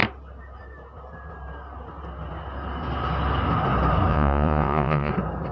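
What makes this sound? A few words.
vehicle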